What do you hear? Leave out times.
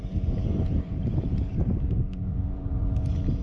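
Wind noise on the microphone.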